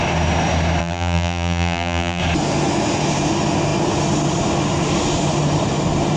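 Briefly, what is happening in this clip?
Twin turbofan engines of an Airbus A320-family airliner running at taxi power: a steady jet roar with a thin high whistle.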